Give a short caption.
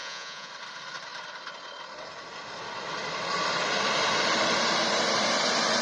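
Large farm tractor's diesel engine running under load as it pulls a tillage implement through a field.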